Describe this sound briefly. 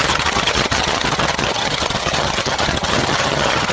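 Long strings of firecrackers exploding at close range.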